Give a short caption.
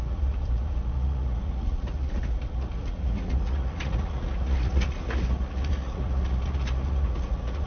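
A vehicle driving slowly along a gravel and dirt track, heard from inside the cab: a steady low engine and road rumble with scattered small clicks and rattles.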